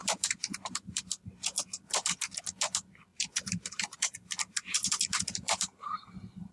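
Typing on a computer keyboard: a quick, uneven run of keystrokes that stops about five and a half seconds in.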